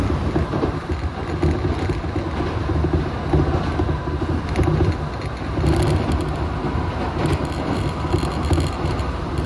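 Chichibu Railway train in motion, heard from inside the carriage: a steady low rumble of wheels on rails, with light clicks and rattles in the second half.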